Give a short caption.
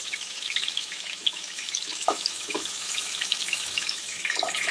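Chicken drumsticks frying in shallow oil in a nonstick pan: a soft, steady sizzle with scattered crackles. A few light knocks of a wooden spatula against the pan come as the browned pieces are lifted out.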